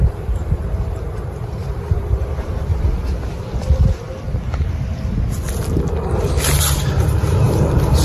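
Wind buffeting a handheld phone microphone, a low, fluctuating rumble, with a couple of handling knocks about three and a half seconds in and more rustling toward the end.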